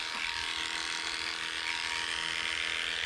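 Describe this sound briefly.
Heiniger electric dog clipper running steadily, its slow motor humming as the blade cuts through a Shih Tzu's coat.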